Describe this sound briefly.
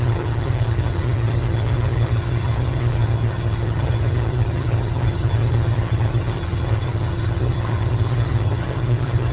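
Truck-mounted borewell drilling rig running steadily under load, a constant low engine drone under the rushing hiss and splash of water and rock cuttings blown up out of the borehole.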